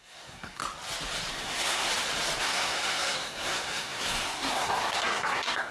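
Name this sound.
dog chewing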